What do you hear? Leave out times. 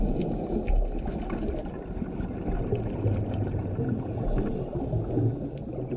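A scuba diver's regulator breathing underwater.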